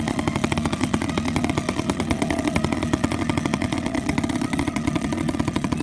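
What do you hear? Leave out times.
The 26cc MDR gasoline engine of a model airplane running steadily with its propeller spinning, a fast, even buzz.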